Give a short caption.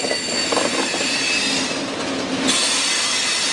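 Covered hopper freight wagons rolling past on the rails, their wheels squealing in several high steady tones that shift in pitch, over the rumble and clatter of the wheels.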